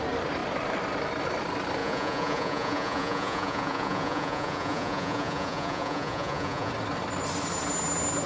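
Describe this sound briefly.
Steady road traffic, with the engine hum of heavy vehicles rising and falling as they pass.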